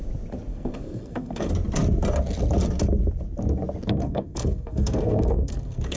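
Metal gate frame and wire fence panel rattling and knocking, with a rapid, irregular string of clicks, clanks and scrapes over a steady wind rumble on the microphone.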